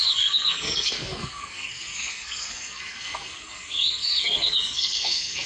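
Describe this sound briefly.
A chorus of small birds chirping and calling, dense and overlapping, with many short chirps and quick up-and-down whistles.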